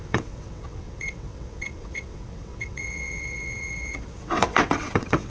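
Capacitor Wizard in-circuit ESR meter beeping: four short chirps as the probes meet a capacitor's leads, then one steady tone of just over a second that cuts off suddenly. The beep is the meter's sign that the capacitor's ESR reads in the good range. A few light clicks follow near the end.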